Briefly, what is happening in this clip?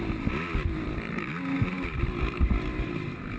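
A 450-class racing ATV engine ridden hard on a motocross track, its pitch rising and falling again and again as the throttle is worked and gears change. Wind and track rumble buffet the helmet-mounted microphone.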